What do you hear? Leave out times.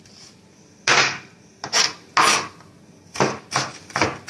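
Chef's knife chopping celery on a plastic cutting board.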